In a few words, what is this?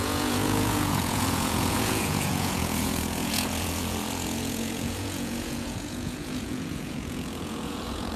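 go-kart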